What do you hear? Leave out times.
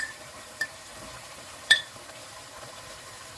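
Spoon and spice containers clinking and knocking against a nonstick cooking pot as spices are added.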